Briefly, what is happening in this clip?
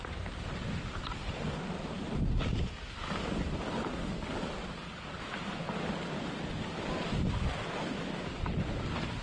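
Wind noise on the microphone of a ski-pole-mounted GoPro, surging in uneven gusts, over a steady hiss of skis sliding on packed snow.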